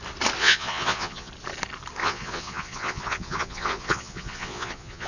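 Puppy chewing grilled fish: a quick, irregular run of crunches and wet mouth smacks.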